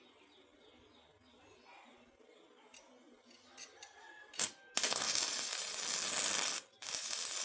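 Stick-welding arc tacking steel rods onto pliers jaws. After a few light taps of the rod, the arc strikes briefly, then crackles in a steady run of about two seconds, breaks off, and restarts for about another second.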